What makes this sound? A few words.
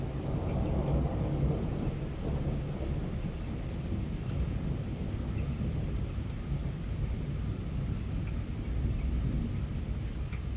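thunder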